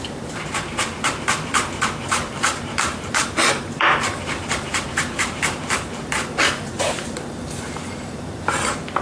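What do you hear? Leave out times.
Chef's knife chopping food on a wooden cutting board.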